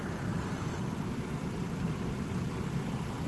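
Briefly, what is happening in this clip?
2003 GMC Envoy engine idling steadily, heard close up over the open engine bay, with engine and fan noise.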